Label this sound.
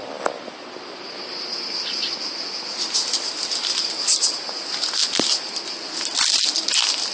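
insects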